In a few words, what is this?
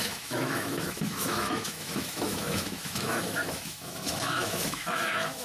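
puppy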